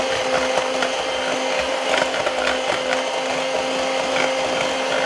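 Electric hand mixer running steadily, its beaters whisking a thick egg-and-flour pancake batter in a jug, with light ticks of the beaters against the jug. The motor cuts off near the end.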